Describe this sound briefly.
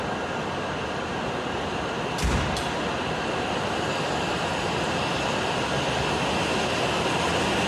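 Hokuriku Shinkansen E7/W7-series bullet train pulling out of the station past the platform, a steady rushing rumble that builds as it gathers speed, with a whine growing stronger and edging upward.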